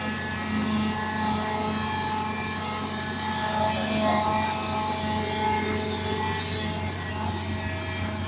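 Hydraulic excavator's diesel engine running steadily under load while the excavator digs.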